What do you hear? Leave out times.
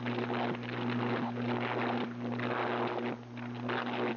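High-voltage power-line fault arcing and burning at ground level: a loud, steady electrical buzz with dense crackling throughout.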